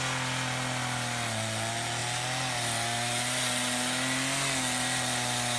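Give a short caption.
Stihl two-stroke chainsaw powerheads on a double-ended 87-inch mill bar, running at full throttle while ripping lengthwise through a large redwood log. The engine note sags briefly several times as the bar loads up in the cut.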